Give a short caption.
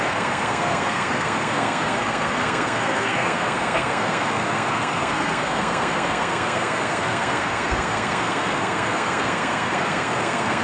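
Steady outdoor background noise, an even hiss.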